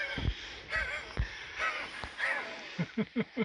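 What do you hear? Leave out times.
A man's excited exclamation.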